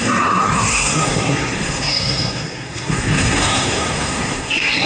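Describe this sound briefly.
Boxing sparring.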